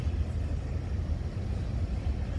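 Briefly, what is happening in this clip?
Intermodal freight train of stacked containers passing, a steady low rumble.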